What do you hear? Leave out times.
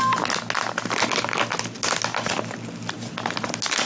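Clear plastic bag crinkling and crackling as it is handled by hand in quick, irregular bursts.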